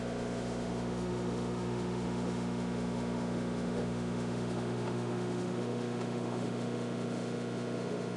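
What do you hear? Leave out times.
Steady low hum with several overtones, under a faint, irregular patter of soft clicks.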